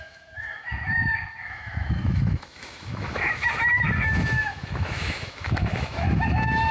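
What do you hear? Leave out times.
Roosters crowing again and again.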